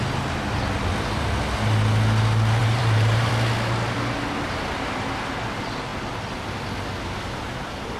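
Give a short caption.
Road traffic on a street.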